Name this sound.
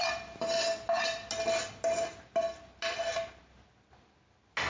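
spoon on pan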